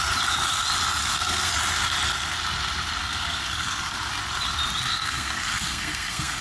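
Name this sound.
frying pan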